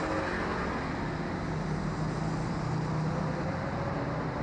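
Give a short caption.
Road traffic.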